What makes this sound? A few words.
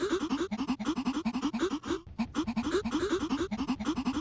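voice sample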